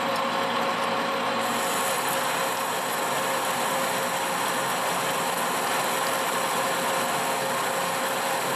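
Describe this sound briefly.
Monarch engine lathe running under load while the cutting tool takes a heavy turning cut on a steel hay rake spindle: a steady machining hum and hiss with a steady whine.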